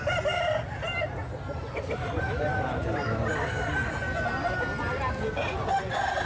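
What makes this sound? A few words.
rooster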